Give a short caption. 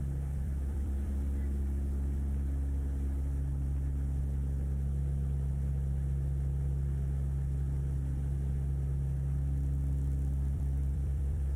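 Cabin drone of a Tecnam P2006T in cruise flight: its twin Rotax 912 four-cylinder engines and propellers running steadily and loudly, heard from inside the cabin.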